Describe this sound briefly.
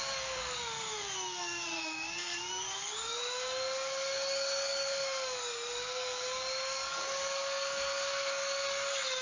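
Corded Dremel rotary tool with a cutting wheel whining at high speed as it cuts into the bead of an ATV tire at the steel rim. Its pitch sags briefly early on.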